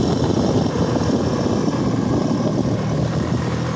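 Honda ATV engine running under load on a snowy hill climb, with a dense rushing noise over it. About three seconds in, the engine settles into a steadier hum.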